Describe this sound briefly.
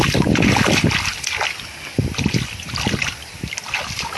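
Hands sloshing and squelching through shallow muddy water in irregular splashes while feeling for fish in the mud.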